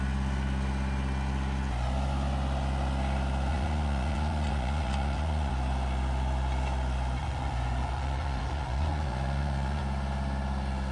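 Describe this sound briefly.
Kubota L4200 tractor's four-cylinder diesel engine running steadily as the front loader is worked.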